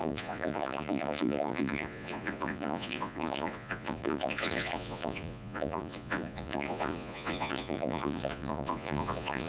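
Water splashing and sloshing against the side of a small boat as a golden perch is held and moved at the surface, with many irregular small knocks and drips.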